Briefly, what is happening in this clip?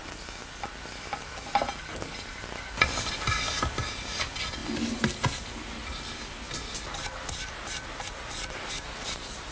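Spatula scraping and working rice-paste lacquer (nori-urushi) over washi paper and on a mixing board, soft and steady.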